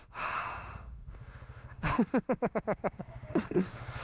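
A man breathing hard from exertion: a long, sighing exhale, then from about halfway through a run of quick, voiced panting breaths.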